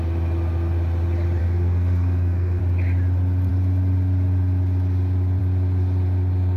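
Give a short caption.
Laverda Fiatagri 3650 combine harvester running under load with its straw-making drum, a loud steady mechanical drone with a deep hum.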